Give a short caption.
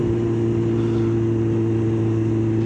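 Kawasaki ZX-9R's inline-four engine running at steady cruising revs, its pitch drifting gently up and down, heard from on the bike with road and wind rush underneath.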